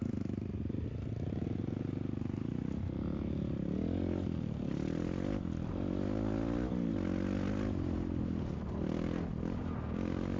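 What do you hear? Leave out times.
Single-cylinder trail bike engine running under load on a dirt climb.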